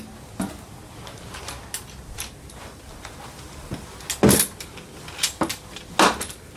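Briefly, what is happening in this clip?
Scattered clicks and knocks of a Love 2 Clean spray mop's plastic head and swivel joint as it is pushed over a hardwood floor.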